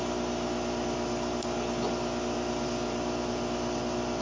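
Steady low hum of running equipment, made of several steady tones over a faint hiss, with one brief faint high chirp about one and a half seconds in.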